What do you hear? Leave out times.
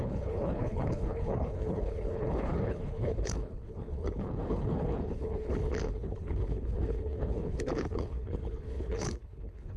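Riding noise picked up by a camera mounted on a moving bicycle: wind rushing over the microphone and a steady tyre rumble.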